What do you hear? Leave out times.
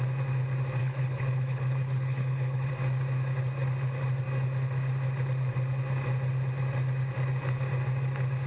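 Wakesurf boat's inboard engine running at a steady speed, a constant low drone, over the wash of the wake.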